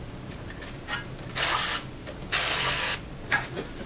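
Two short bursts of compressed-air hiss from a pneumatic tool, the second a little longer, over a faint steady low hum.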